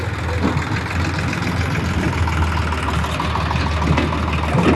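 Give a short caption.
Sonalika tractor's diesel engine running steadily while its hydraulic tipping trailer dumps soil and the rig pulls away. A few sharp clanks cut through.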